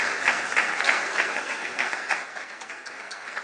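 Audience applauding in a large hall, many hands clapping together, loudest at first and gradually dying away near the end.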